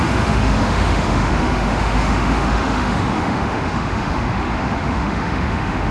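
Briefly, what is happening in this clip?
Road traffic.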